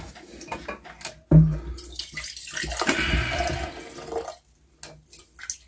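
A knock, then stale two-stroke petrol mix poured out of a petrol strimmer's fuel tank, trickling for about two seconds.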